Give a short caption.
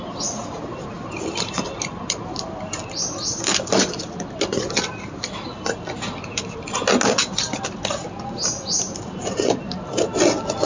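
Unboxing handling noise: irregular sharp snaps and clicks as plastic packing straps and tape are cut with a utility knife, with cardboard flaps and packing rustling and crackling.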